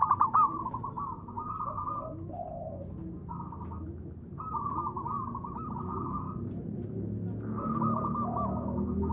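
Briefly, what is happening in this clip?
Zebra doves (perkutut) cooing over and over, more than one bird calling back and forth, with fast trilling coo phrases overlapping a lower set of calls.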